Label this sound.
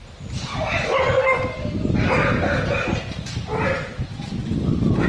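dog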